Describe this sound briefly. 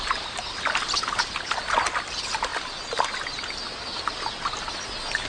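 A large flock of quelea chattering in a dense, continuous twitter, with water splashing.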